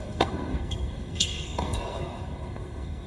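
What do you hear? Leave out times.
Tennis ball hit by racquets and bouncing on a hard court during a rally: three sharp pops.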